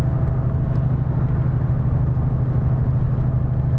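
Steady low drone of engine and tyre-on-road noise inside a lorry's cab cruising at motorway speed. It cuts in abruptly with a click just after the start.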